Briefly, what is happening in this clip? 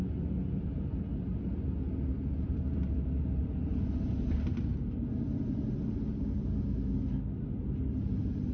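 Onboard sound of a Scania Irizar Intercentury 12.32 bus under way: the diesel engine's steady low rumble, its pitch stepping up and down several times as the bus speeds up and slows.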